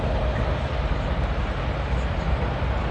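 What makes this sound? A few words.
truck engine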